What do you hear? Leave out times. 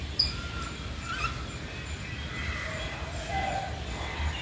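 Babblers calling.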